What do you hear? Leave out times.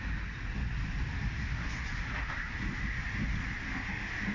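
Passenger train running at speed, heard from inside the carriage corridor.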